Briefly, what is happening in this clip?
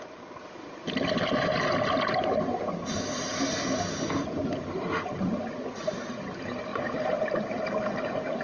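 Scuba regulator breathing heard underwater.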